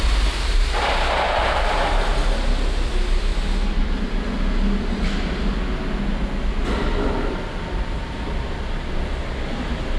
wilwerwiltz, station de controlee
At the regional association for the technical inspection of cars. A long row of cars waiting for the inspection. The sound of the control routine recorded inside of the inspection hall.
Wilwerwiltz, Kontrollstation
Bei der regionalen Filiale der technischen Kontrollstation für Autos. Eine lange Reihe von Autos wartet auf die Inspektion. Das Geräusch von der Kontrollroutine, aufgenommen in der Inspektionshalle.
Wilwerwiltz, station de contrôle
Chez l’association régionale pour le contrôle technique des véhicules. Une longue file de voitures attend pour le contrôle. Le bruit de la routine du contrôle enregistré dans le hall d’inspection.
Lellingen, Luxembourg, 13 September 2011